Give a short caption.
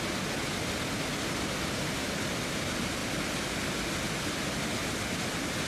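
Flood water pouring over the stone lip of a reservoir's bellmouth overflow spillway and down its shaft: a steady rushing of falling water.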